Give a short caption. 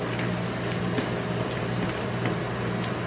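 Steady low hum of a rolled-ice-cream machine's chilled steel plate, with scattered light scrapes and taps of a metal spatula spreading and scoring ice cream on the frozen plate.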